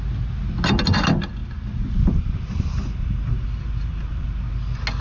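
Socket ratchet and metal bracket hardware clicking and clanking as bolts are tightened: a quick cluster of sharp clicks about half a second in, one more midway and a couple near the end. A steady low rumble of wind on the microphone runs underneath.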